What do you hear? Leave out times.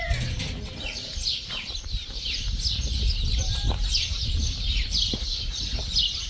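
Small birds chirping rapidly and continuously.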